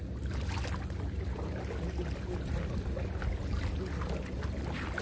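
A steady low rumble with scattered light splashes of small waves against the breakwater rocks.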